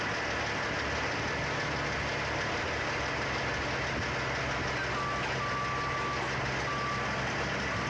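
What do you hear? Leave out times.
Heavy truck and skid steer loader engines running steadily.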